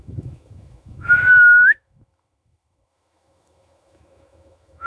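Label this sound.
whistle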